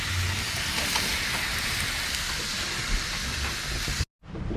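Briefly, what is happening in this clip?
Mahi-mahi fillets sizzling in a frying pan, a steady hiss over a low rumble.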